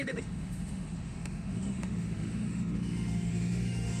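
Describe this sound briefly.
Motorcycle engines running steadily under general crowd chatter.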